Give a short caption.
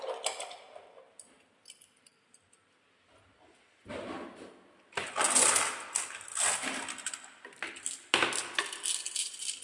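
Glass marbles rolling and clattering along wooden marble-run tracks and spirals, with many irregular clicks and knocks of marbles striking wood and each other, broken by two brief near-silent pauses.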